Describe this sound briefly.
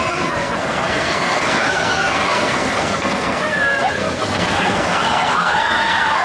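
Riders on the Expedition Everest roller coaster screaming and yelling in long rising and falling cries over a steady rush of wind and the running coaster train.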